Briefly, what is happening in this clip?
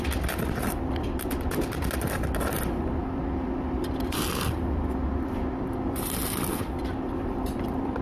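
Arc welder with a steady electrical hum, crackling and sputtering in short bursts each time the electrode strikes an arc on a steel padlock.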